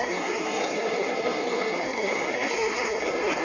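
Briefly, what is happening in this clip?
Skotee 240 stump grinder on a New Holland TM 180 tractor, running at full speed as its rotor grinds stumps and soil, a loud steady whine over dense machinery noise.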